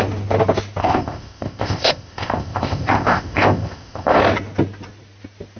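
Handling noise close to a microphone: irregular rustles of paper and clothing with light knocks and clicks of things being moved on a desk, a sharper click about two seconds in and a longer rustle about four seconds in, over a faint low hum.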